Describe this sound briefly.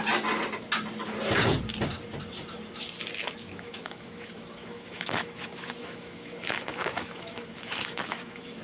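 Moringa (malunggay) leaves being stripped off their stems by hand: soft rustling of leaves with a few sharp snaps and clicks.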